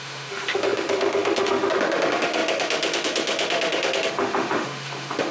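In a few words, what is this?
mallet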